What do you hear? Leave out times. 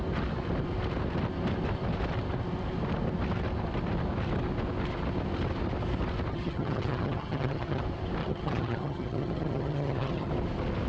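Dune buggy engine running at road speed, with heavy wind rush on the microphone.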